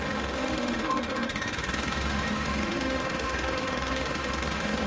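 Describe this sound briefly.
The straight-piped gasoline engine of a Bantam C35 dragline crane runs loud and steady while the crane digs.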